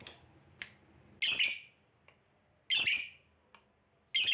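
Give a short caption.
Lovebird ngekek.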